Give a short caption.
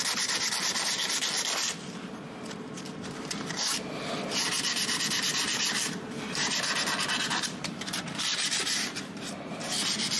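80-grit abrasive paper rubbed by hand across the metal face of a front wheel hub flange in rapid back-and-forth strokes, with two short pauses. It is cleaning rust and build-up off the hub so a new brake disc will sit flat.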